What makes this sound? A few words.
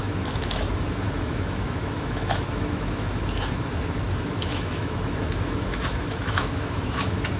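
chewing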